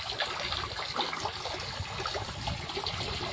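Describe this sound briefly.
A thin stream of water from a hose running into the shallow water of a small concrete tank, a steady trickling splash as the tank is filled.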